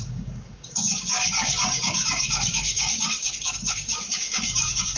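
Besan-battered potato cutlets deep-frying in hot oil in an iron kadai, a steady crackling sizzle that starts about a second in, with a metal slotted spatula rubbing and scraping through the oil against the wok.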